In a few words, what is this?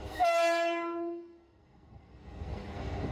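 train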